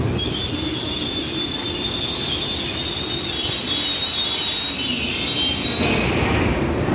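Shinkansen platform departure bell ringing: a continuous electric ringing of many high tones that starts about half a second in and cuts off suddenly near the end. A steady low hum runs under it.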